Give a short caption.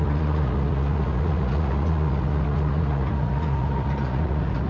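Fire truck engine running under way, its low note stepping up and down a few times.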